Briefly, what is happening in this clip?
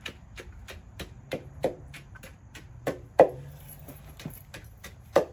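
Wooden pestle pounding a moist mixture in a large mortar.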